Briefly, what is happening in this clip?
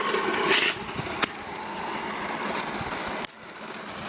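Repeated sharp clicks of a lighter being struck at the fuses of rocket fireworks fitted in a radio-controlled car.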